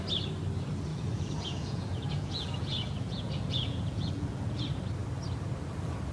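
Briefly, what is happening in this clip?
Small songbirds chirping: many short, high calls scattered throughout, over a steady low outdoor rumble.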